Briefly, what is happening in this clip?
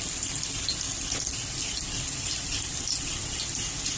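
Eggplant slices and dried squid frying in oil in a pan: a steady sizzle with scattered small pops and crackles.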